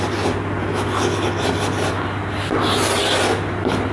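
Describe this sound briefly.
Chalk writing on a chalkboard: soft scratching strokes.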